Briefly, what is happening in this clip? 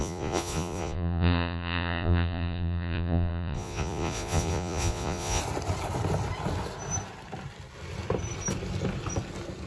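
Hand-cranked cast-iron meat grinder crushing pressed popcorn cakes: a steady, dense crunching and crackling as the crank turns.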